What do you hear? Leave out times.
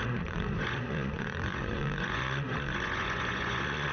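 Dirt bike engine running under load on a trail, its pitch rising and falling with the throttle and gear changes.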